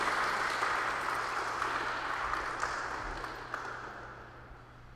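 Audience applauding, loudest at first and fading out over about five seconds.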